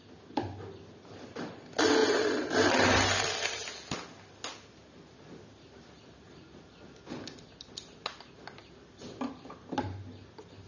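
Makita corded hammer drill driving a screw into the aluminium door for about two seconds, then a couple of sharp metallic clicks. Scattered light clicks and knocks of handling follow.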